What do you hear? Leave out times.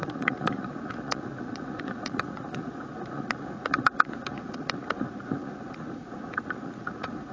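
Rain hitting an action camera's sealed waterproof plastic housing: many irregular sharp taps from raindrops over a steady, muffled rain hiss, dulled by the case.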